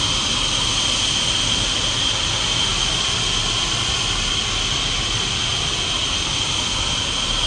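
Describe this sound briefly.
Su-24's twin AL-21F-3 turbojet engines running on the ground: a steady high-pitched whine over a broad rushing noise.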